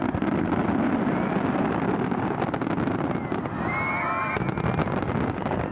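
Rapid-fire fireworks barrage, many shells launched and bursting in quick succession: a dense, continuous run of bangs and crackling.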